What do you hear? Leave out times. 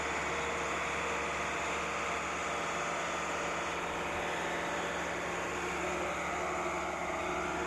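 Case 1107 EX single-drum road roller's diesel engine running steadily under load as the compactor drives over loose soil, heard up close.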